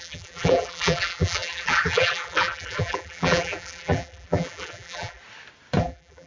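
Metal wire whisk stirring and scraping thick dough in a plastic mixing bowl: irregular knocks and scrapes that stop about five and a half seconds in.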